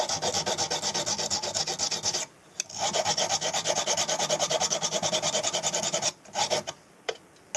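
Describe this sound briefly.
Metal table fork being rubbed by hand with an abrasive block: a steady scraping rub, smoothing the repaired fork.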